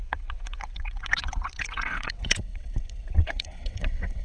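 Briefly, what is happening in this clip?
Muffled underwater sound picked up by a camera in a waterproof housing while snorkelling: a low rumble of water with bubbling and many small clicks and knocks.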